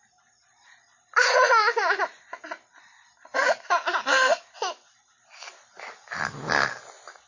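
A young girl laughing in several bursts, starting about a second in after a quiet moment.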